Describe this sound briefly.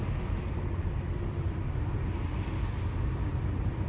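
Steady, loud low rumble of road and wind noise at freeway speed, heard from inside a moving car.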